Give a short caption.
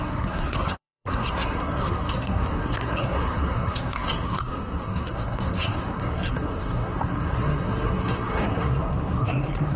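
Pickleball paddles hitting a hollow plastic ball in a doubles rally.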